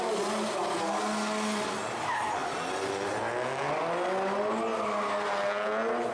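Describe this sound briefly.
Drift car, a Mazda RX-7, sliding through a corner: its engine revs rise and fall as it is held in the slide, over steady tyre squeal and skid noise.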